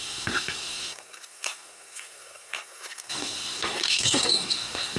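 Small clicks and taps of hands handling wires and tools on a workbench, scattered through, with a cluster of sharper clicks about four seconds in.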